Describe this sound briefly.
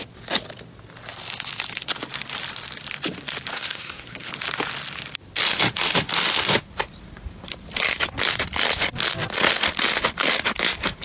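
Hands squishing, poking and kneading slime: a soft, quieter stretch first.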